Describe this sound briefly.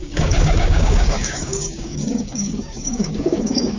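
A flock of domestic pigeons cooing together, a steady overlapping murmur of coos, with a few short bursts of flapping wings.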